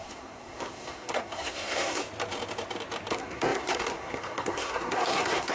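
Plastic dust cover of a Sony PS-LX150H turntable being lifted off by hand: an irregular run of light clicks, knocks and scrapes of plastic on plastic.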